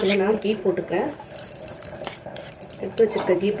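Speech: a voice talking in short phrases, with a brief noisy burst about one and a half seconds in.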